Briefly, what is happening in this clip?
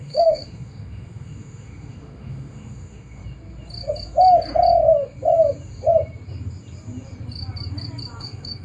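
Spotted dove cooing: a phrase of four or five notes.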